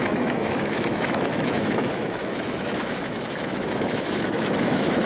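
Steady rush of sea water and wind around a submarine running on the surface through waves, starting abruptly as the soundtrack cuts in.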